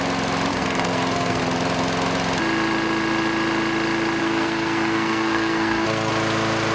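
Toro Recycler push mower's small single-cylinder engine running steadily at a fixed throttle, at about 3,300 RPM, with diesel instead of oil in its crankcase.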